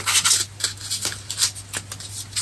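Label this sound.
art cards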